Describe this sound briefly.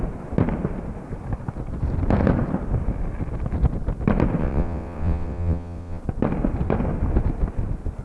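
Aerial firework shells bursting: sharp bangs, each trailed by a long echo.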